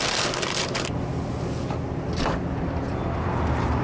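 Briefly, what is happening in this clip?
Skateboard wheels rolling over a concrete sidewalk: a steady rough rolling noise with a few sharp clicks.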